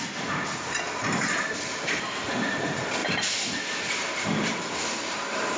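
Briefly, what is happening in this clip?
Metal-shop machinery din around a 150-ton press.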